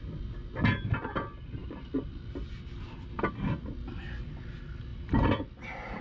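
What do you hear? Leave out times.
Metal clinks and knocks of hand tools and steel parts being worked on a mower's blade hardware: a handful of separate strikes.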